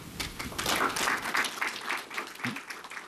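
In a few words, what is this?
applause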